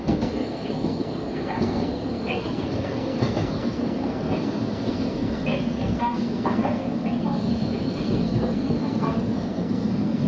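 Inside a diesel railcar under way: a steady engine drone and the rumble of wheels on the rails. A thin high whine comes in twice, about half a second in and again about seven and a half seconds in.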